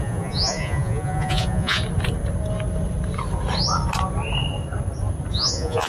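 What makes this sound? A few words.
bird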